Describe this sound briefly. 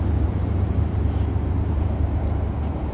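A car driving.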